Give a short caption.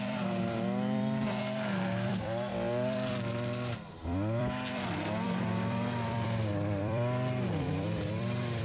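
Gas-powered string trimmer running under load.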